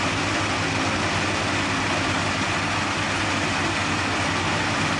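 Steady background hiss with a constant low hum, unchanging throughout: room tone with no distinct event.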